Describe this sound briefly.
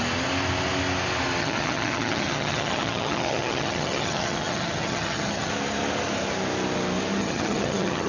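A Minneapolis-Moline pro stock pulling tractor's turbocharged diesel engine runs at full throttle while it drags a weight-transfer sled.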